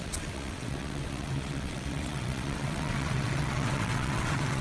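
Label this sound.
vehicle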